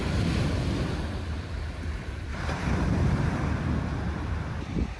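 Sea waves washing onto the shore, swelling twice, with wind rumbling on the microphone and a couple of light knocks near the end.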